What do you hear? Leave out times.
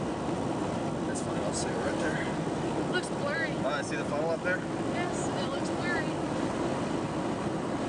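Steady road noise inside a moving car: an even rumble of tyres and wind in the cabin.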